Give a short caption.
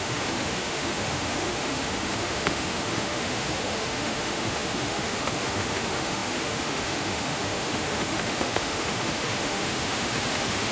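Waterfall pouring into a muddy river swollen near flood by heavy rain: a steady, even rush of falling and churning water.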